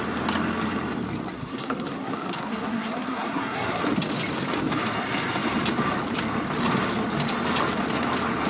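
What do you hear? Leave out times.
Land Rover Discovery Mk1 driving over rough off-road ground, heard from inside the cabin.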